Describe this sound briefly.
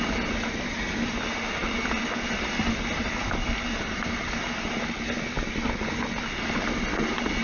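Santa Cruz Hightower C carbon full-suspension mountain bike riding down a dirt singletrack: continuous rolling and rattling noise from tyres and drivetrain over the ground, with frequent sharp knocks and clicks over bumps and roots.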